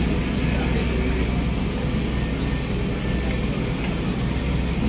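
Steady low machinery rumble with a constant hum.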